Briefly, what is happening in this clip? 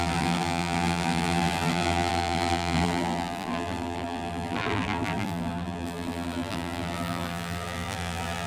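Kubota U-55 mini excavator's diesel engine running.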